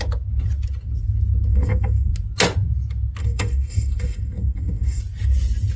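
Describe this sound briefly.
Sharp plastic clicks and taps from hard plastic printer parts being pushed and jiggled into place as the AP board's housing is lined up on the printer frame.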